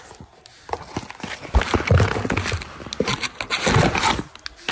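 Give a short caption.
Cardboard box being opened by hand: tearing, crinkling packaging and knocks of handling close to the microphone, in irregular bursts with short pauses.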